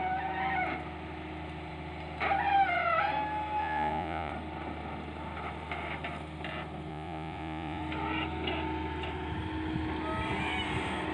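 Tata Hitachi Zaxis 210 hydraulic excavator's diesel engine running steadily under working load as the bucket digs soil, with a louder stretch of higher, shifting tones from the hydraulics about two seconds in.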